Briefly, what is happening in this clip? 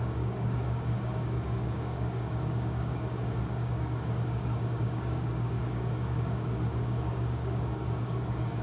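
A steady low mechanical hum with an even hiss, unchanging throughout.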